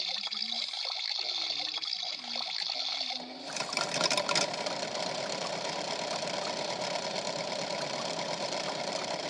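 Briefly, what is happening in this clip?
Toy washing machine's small motor spinning its drum, with a rock and plastic beads tumbling and rattling inside.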